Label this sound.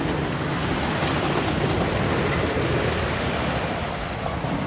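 roller coaster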